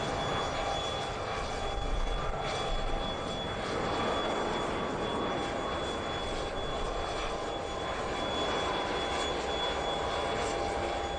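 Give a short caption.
Aircraft turbine engines running steadily, a loud roar with a high steady whine over it.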